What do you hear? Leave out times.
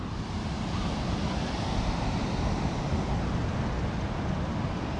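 Wind buffeting the microphone, a steady low rumble.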